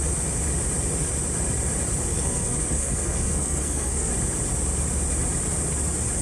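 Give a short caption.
Small passenger ferry's diesel engine running steadily as the boat comes alongside the pier.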